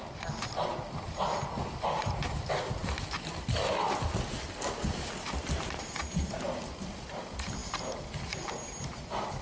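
Dressage horse moving on soft sand arena footing: dull hoofbeats and puffs in a steady stride rhythm, about one every two-thirds of a second, with a louder puff about three and a half seconds in.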